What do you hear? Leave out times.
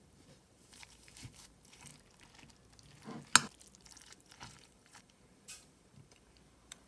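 Metal spoon mixing sauced food in a ceramic bowl: soft squishing of the food, with scattered clinks and scrapes of the spoon against the bowl.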